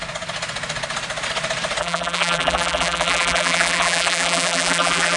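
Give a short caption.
Miniature railway locomotive hauling a passenger train, coming closer and passing.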